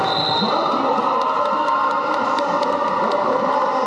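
Quad roller skates rolling and clattering on a wooden sports-hall floor as a pack of skaters jostles, mixed with crowd voices. Through the middle comes a run of sharp clicks.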